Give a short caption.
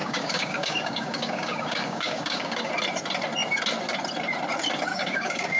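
A T-34/85 tank's V12 diesel engine running as the tank drives, with the steel tracks clattering in a steady stream of rapid clicks.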